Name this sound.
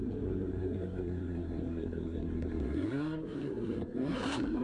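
car exhaust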